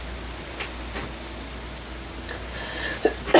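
A few faint ticks as a clear acrylic stamp is handled on card, then near the end a woman's sudden loud sneeze-like burst followed by throat clearing.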